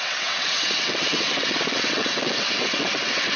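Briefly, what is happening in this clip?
Embraer 120 Brasilia's twin turboprop engines and propellers running at taxi power: a steady propeller drone with a fluttering buzz and a hissing turbine whine.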